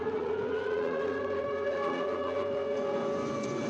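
A siren wailing in one long steady tone, rising slightly at first and then holding level.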